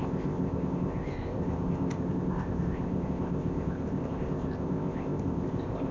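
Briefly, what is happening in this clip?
Steady cabin noise of an Airbus A320-251N in flight: the even drone of its CFM LEAP-1A turbofans and airflow past the fuselage, with a low steady hum.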